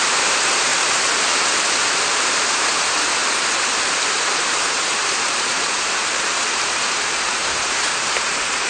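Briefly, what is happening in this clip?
Heavy rain pouring down onto a street and pavement, a steady dense hiss.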